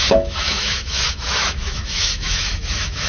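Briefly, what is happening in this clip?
Stiff-bristled deck brush scrubbing wet, soapy concrete in quick repeated strokes, with a couple of brief pauses.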